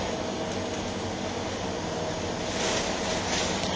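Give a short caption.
Long-reach demolition excavator running steadily as it breaks up a concrete building, with scattered cracks and clatter of breaking concrete and falling debris.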